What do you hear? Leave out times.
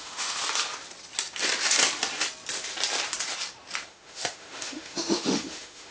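Packing material crinkling and rustling in bursts as it is pulled off and crumpled away from a new electric guitar.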